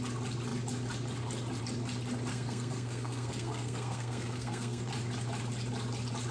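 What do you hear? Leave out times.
Top-loading washing machine with water rushing steadily over a constant low electrical hum.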